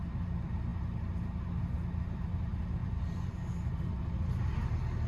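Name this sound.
bus engine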